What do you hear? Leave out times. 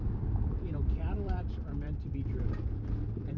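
Slammed 1967 Cadillac's engine revving hard in repeated rising and falling surges during burnouts and slides.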